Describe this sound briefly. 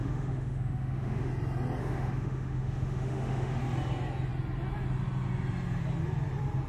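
A vehicle engine running with a steady low hum.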